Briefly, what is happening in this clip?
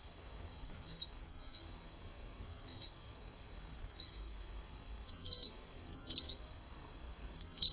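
Small songbirds chirping.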